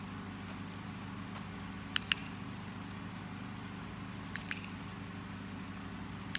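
Handheld dog-training clicker clicked three times about two seconds apart, each a quick double click of press and release.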